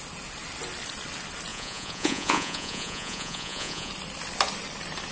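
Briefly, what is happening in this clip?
A chicken spring roll deep-frying in hot oil: a steady sizzle.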